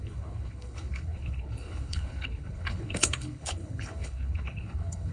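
Close chewing and biting of a grilled corn cob (elote) coated in crushed potato chips and Flamin' Hot Cheetos, with irregular crisp crunches, the sharpest a little past the middle.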